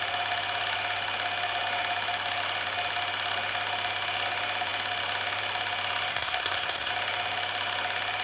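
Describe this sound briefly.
Steady mechanical whirring hum, like a small motor running at a constant speed, unchanging throughout.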